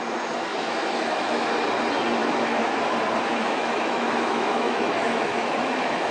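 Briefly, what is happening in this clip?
N700-7000 series Shinkansen train moving along the station platform and picking up speed.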